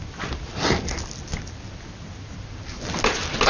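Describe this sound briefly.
A man crying quietly: sniffles and shaky breaths, a few short bursts with pauses between.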